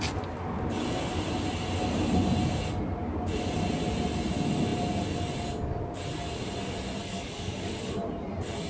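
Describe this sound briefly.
Compressed air hissing through a tyre inflator gun on a van's tyre valve.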